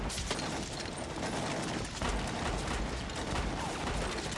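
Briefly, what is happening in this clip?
Battle gunfire.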